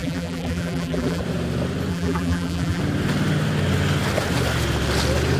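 Toyota Landcruiser 4WD engine labouring as it climbs out of a muddy, water-filled rut, with water and mud splashing around the tyres. It grows louder as the vehicle comes up close.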